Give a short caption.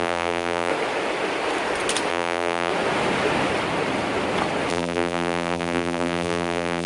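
Steady rush of the Iška river flowing over rocks, with a few scattered faint clicks.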